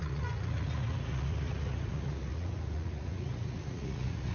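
Low, steady engine rumble of a Mazda Titan light truck passing close by in street traffic, loudest about a second in.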